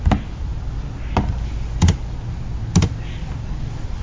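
Four separate key clicks on a computer keyboard, spaced roughly a second apart, the last two the loudest.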